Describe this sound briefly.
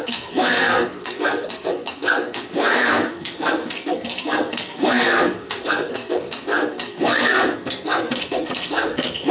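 Mosaic tile-laying robot working in a steady cycle.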